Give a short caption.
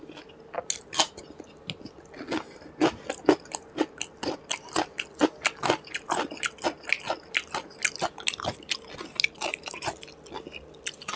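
A man chewing and biting food close to the microphone, starting on a mouthful of puri (deep-fried bread), with wet smacks and crunches.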